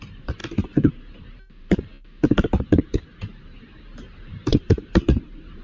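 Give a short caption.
Typing on a computer keyboard: irregular keystrokes in short runs with pauses between them.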